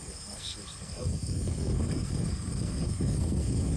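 Insects calling steadily in a high, pulsing trill, over a loud low rumble that swells in about a second in.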